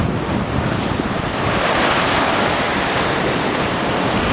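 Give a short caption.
Ocean surf breaking and washing up a sandy beach.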